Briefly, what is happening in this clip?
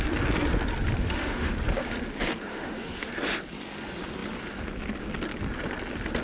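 Wind rushing over the microphone with the steady rolling noise of a mountain bike's tyres on a dirt trail, and a few short clicks and rattles.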